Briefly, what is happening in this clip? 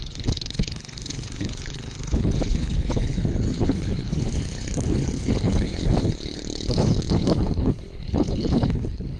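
Wind buffeting the microphone in uneven low gusts.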